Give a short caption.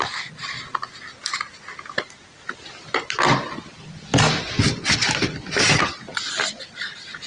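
Product packaging being handled: a foil-wrapped soap bar crinkling and cardboard boxes rustling, in irregular bursts.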